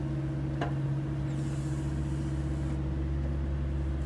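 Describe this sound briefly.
Diesel engines of an excavator and a wheel loader running steadily, a constant low drone.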